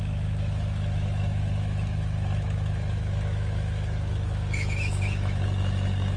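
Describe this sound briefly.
Heavy diesel engine of earthmoving equipment running steadily at a low, even pitch. Three short knocks come through over it.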